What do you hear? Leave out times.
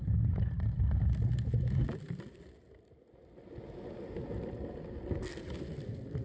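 Sea surf washing over a camera at the waterline as its microphone dips under the water: muffled sloshing water.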